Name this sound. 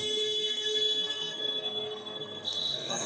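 buzzer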